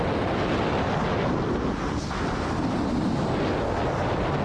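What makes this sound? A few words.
wind noise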